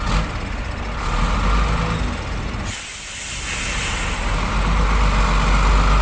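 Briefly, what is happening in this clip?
Heavy diesel trucks idling with a steady low rumble, broken by a few sharp knocks.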